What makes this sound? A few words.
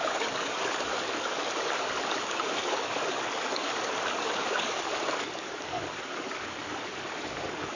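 stream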